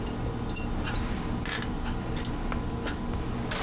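A few faint, scattered clicks and taps from handling things on the stovetop, then a short burst of noise near the end.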